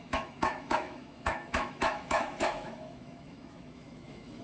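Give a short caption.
Hammer striking a roll-formed steel door frame: a few single blows.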